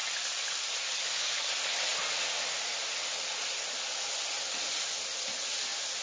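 Chopped tomatoes sizzling in hot oil in a metal kadhai, a loud, steady hiss as they are stirred with a slotted spatula.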